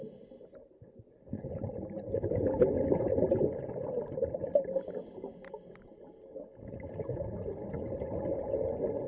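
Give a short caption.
A diver breathing underwater through a cheap hookah-rig regulator.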